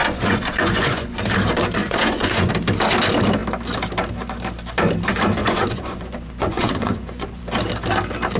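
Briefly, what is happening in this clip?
Handling noise from a flat IDE ribbon cable being manoeuvred and its connector pressed onto the blue IDE header on a motherboard.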